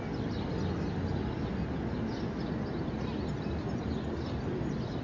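Steady low rumble of city traffic, with many small birds chirping in quick, scattered calls from the trees.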